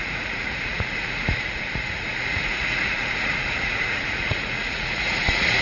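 Ocean surf washing over shoreline rocks: a steady hiss of breaking water that grows a little louder near the end.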